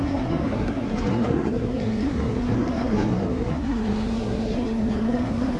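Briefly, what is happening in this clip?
Suzuki GSX-R1000 inline-four engine running steadily at highway speed, with wind rushing past the rider.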